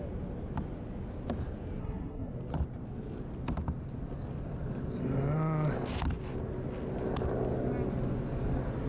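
A series of sharp, short knocks on hard plastic, about six of them spread irregularly, as a Spanish mackerel thrashes and slaps against a cooler lid while it is held down to be measured, over a steady background rumble. A brief voice-like sound comes a little past halfway.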